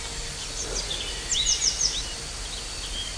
Tarnac, France - WLD 2014 GROIS CORBOU
stopping to listen to the common soundscape in the late afternoon of early spring… frogs, crows, birds, bumblebee, far away voices...